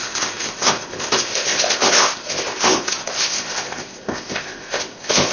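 A large cardboard box being opened: the packing tape on the top seam is slit and the cardboard flaps are pulled apart, giving irregular scraping and rustling with a few sharper rips, the loudest about two and three seconds in.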